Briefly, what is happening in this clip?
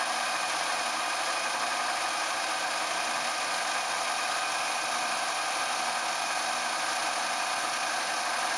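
1982 Phillips gun drilling machine running under power: a steady mechanical whine made of several tones.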